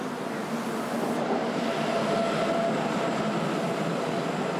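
Sydney Light Rail ABB-built trams running on the line, with a continuous rolling noise and a steady whine over it that grow louder about one and a half seconds in as a car draws near.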